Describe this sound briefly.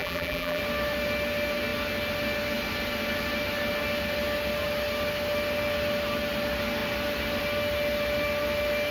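The 11 kW cutting unit of a PRINZ CUTSTAR bundle-trimming saw station running and moving down across a stacked lumber bundle. It makes a loud, steady machine noise with a constant whine.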